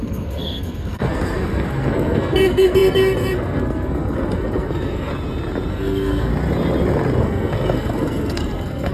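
Road traffic running steadily, with a vehicle horn honking for about a second about two and a half seconds in and a shorter honk around five and a half seconds in.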